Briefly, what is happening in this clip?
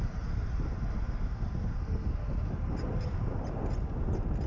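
Wind rumbling on the microphone while cycling along a road.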